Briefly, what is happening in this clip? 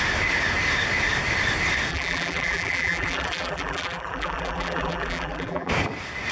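Shinkansen bullet train passing close by at full speed: a loud, continuous rush of air and wheels with a steady high hiss on top.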